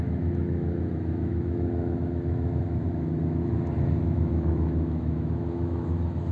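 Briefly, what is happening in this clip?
Car driving at a steady speed: a constant engine drone with tyre and road noise.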